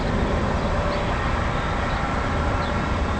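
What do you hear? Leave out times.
Wind buffeting the microphone, a steady rough low rumble, with a faint steady whine from an ATR 72-500's turboprop engines on the runway.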